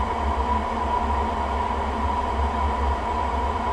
opencast / Tagebau Hambach, near Elsdorf, Germany - water pipe, drainage
Regierungsbezirk Köln, Nordrhein-Westfalen, Deutschland, July 2013